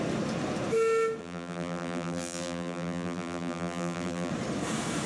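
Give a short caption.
Heritage diesel locomotive working a train.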